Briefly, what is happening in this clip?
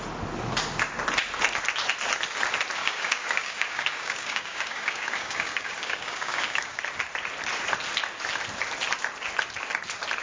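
Audience of schoolchildren and staff applauding steadily: many hands clapping at once, at an even level throughout.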